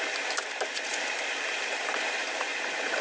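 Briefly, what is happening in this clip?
Hand work on a wooden cricket bat on a workbench: a blade scraping the bat face and the bat and sticker being handled, heard as scattered short clicks, taps and scrapes.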